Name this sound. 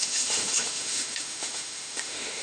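plastic parts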